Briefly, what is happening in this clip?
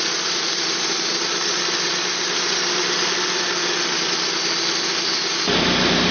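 Wood-Mizer LT35 portable bandsaw mill running steadily, its band blade cutting through a white oak log.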